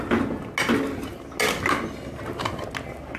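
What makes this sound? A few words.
cooking pot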